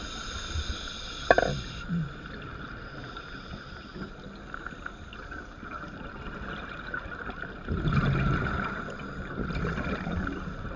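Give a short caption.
Scuba regulator breathing, heard through an underwater camera housing.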